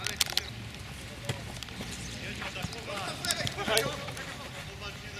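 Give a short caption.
Outdoor football pitch sound: players' shouts and calls.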